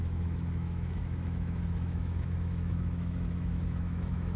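Steady low rumble of road and engine noise inside a car's cabin cruising at highway speed.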